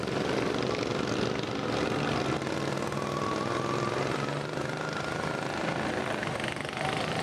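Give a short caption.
Small engines of racing riding lawn mowers running hard, their pitch sliding up and down as they speed up and slow down around the track.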